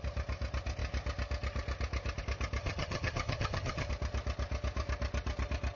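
John Deere AR two-cylinder tractor engine chugging along at a steady, even beat of about seven pops a second, pulling a plow that is set to cut deep in second gear.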